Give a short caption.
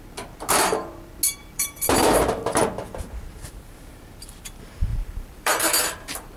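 Metal objects clinking and knocking, as when tools and sheet-metal parts are picked up and set down.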